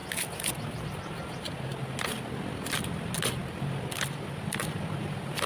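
Kindling and coconut husk being worked at a small, smoking wood fire: a series of about eight sharp, irregular snaps and knocks over a steady low rush.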